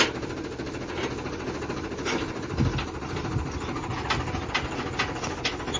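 Tractor engine running steadily, driving a borewell rig, with scattered sharp clinks and knocks as the column pipe and clamp are handled at the well mouth.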